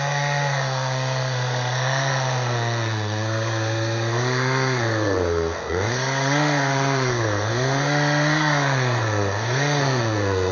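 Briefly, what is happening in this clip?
Two-stroke chainsaw cutting into a big oak.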